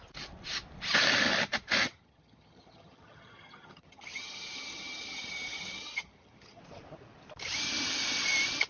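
Cordless drill driving screws into a wooden roof frame, in two steady whining runs: one of about two seconds, then a shorter one of about a second. A brief loud clatter comes about one and a half seconds in.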